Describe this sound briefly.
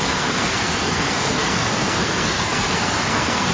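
Fast mountain river rushing over rocks.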